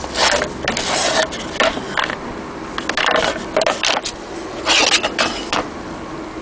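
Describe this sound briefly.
Handling noises from an antique Willcox & Gibbs sewing machine's wooden base and cast-iron hand-crank wheel being moved about and set down on a hard surface.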